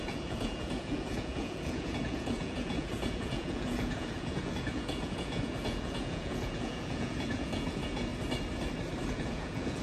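A train running past on the track, a steady noise of wheels on rails.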